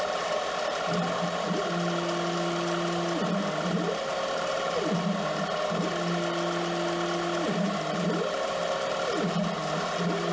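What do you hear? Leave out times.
CNC-converted 7x10 mini-lathe cutting an M6x1 thread, with a steady machine whir from the running spindle.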